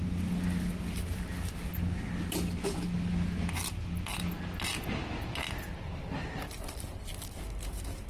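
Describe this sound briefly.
A stone roller rolling over a flat stone grinding slab (pata-varvanta), crushing hot cooked chana dal and jaggery into puran. A few short sharp knocks stand out. Crows caw in the background.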